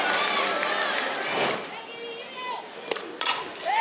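Ballpark crowd at a softball game, with scattered voices calling out between pitches and a single sharp crack about three and a half seconds in.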